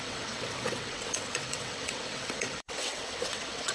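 Scattered light clicks and ticks, about seven, irregularly spaced, the loudest a little past halfway, over a faint steady low hum. The sound cuts out completely for an instant just before three seconds in.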